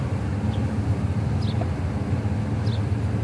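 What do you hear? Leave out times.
A steady low hum of a motor running.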